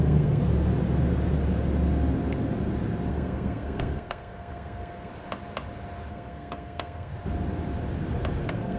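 Buttons on a vinyl cutter's control keypad being pressed: about six sharp clicks, mostly in close pairs, over the machine's steady hum. A low rumble in the first few seconds dies away before the clicks.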